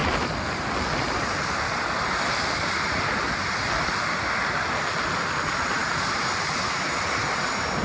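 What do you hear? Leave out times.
Boeing 737-400's CFM56 jet engines running at low taxi thrust as the airliner rolls by, a steady jet rush with a high whine. Underneath, a low rumble swells and fades irregularly.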